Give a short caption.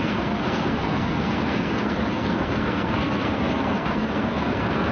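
The passenger coaches of La Trochita, a 750 mm narrow-gauge steam train, rolling past on the rails with a steady rumble of wheels and running gear.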